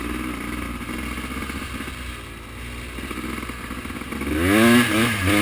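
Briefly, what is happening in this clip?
Off-road vehicle engine running along a trail.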